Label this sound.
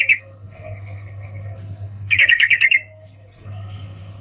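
bulbul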